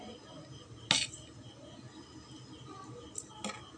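Kitchen tongs clinking against a dish while picking up French fries: one sharp clink about a second in and two lighter ones near the end.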